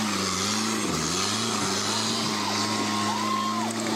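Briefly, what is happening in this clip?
Off-road Mahindra jeep engines revving hard under load as they churn through deep mud.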